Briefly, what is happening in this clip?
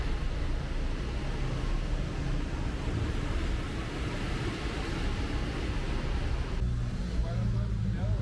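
Street traffic on a narrow town street: cars passing with a steady low rumble, under the chatter of passers-by.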